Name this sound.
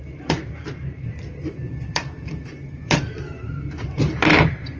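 screwdriver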